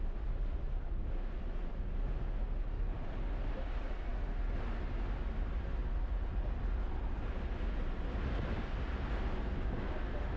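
Steady road and wind noise inside the cabin of a Tesla Model 3 at speed, heavy in low rumble and with no engine note. The hiss swells a little about seven and a half seconds in.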